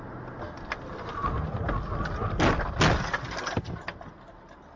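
Car crash heard from inside the dashcam car: road and engine noise grows rougher, then two loud crashing impacts about half a second apart near the middle, followed by a few smaller knocks and rattles.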